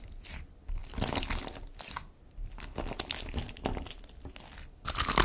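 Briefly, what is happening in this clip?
Clear slime packed with plastic flower-shaped beads being squeezed and kneaded by hand, giving crunchy, crackling squishes.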